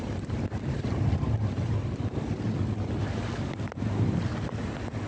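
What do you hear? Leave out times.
Fast-flowing brown floodwater rushing across a street in a steady rush, with wind buffeting the microphone.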